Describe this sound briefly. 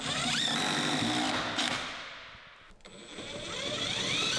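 Cordless power driver running in two long bursts with a dip between, its motor whine rising as it speeds up while driving bolts that fix large climbing volumes to the wall.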